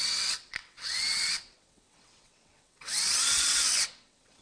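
Power drill run in three short bursts, the last about a second long, as a plastic eave closure is fixed to a fascia board, its motor spinning up and winding down each time. A sharp click comes between the first two runs.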